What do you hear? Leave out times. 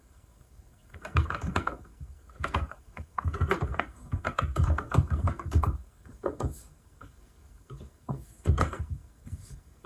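Typing on a mechanical computer keyboard.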